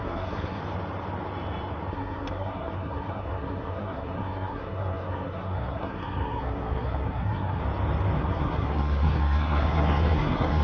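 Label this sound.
background rumble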